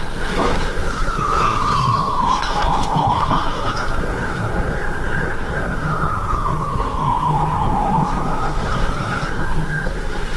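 An emergency vehicle siren wailing, its pitch sliding slowly up and falling back about once every five seconds, over a steady low hum. A single sharp knock sounds about half a second in.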